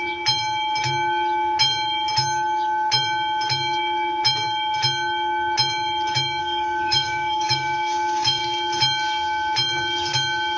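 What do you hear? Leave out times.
Level-crossing warning bell of an AŽD 71 signal, a classic mechanical bell, ringing with fast, even strikes and a steady ringing tone between them, starting suddenly as the crossing is activated for an approaching train.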